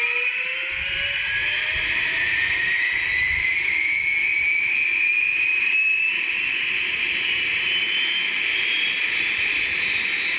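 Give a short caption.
UH-1 Huey turbine sound played by an RC sound module through a bare loudspeaker.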